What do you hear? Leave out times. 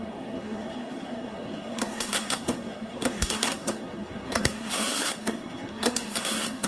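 MIG welder laying short tack and stitch welds on sheet-steel car body structure.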